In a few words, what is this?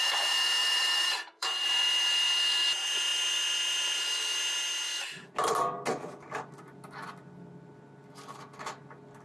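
lathe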